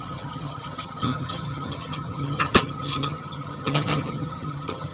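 Electrical wires and small tools being handled: scattered clicks, taps and rustles over a steady low hum.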